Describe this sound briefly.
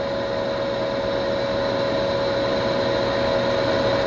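Electric space heater's fan running with a steady whir and a faint steady tone in it, growing gradually louder as the heater is turned up and draws more power.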